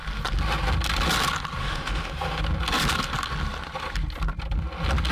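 Washing machine drum turning with soggy corn flakes and milk tumbling and sloshing inside, heard from within the drum: a heavy rumble under a whooshing wash that swells and falls about every two seconds as the load goes round.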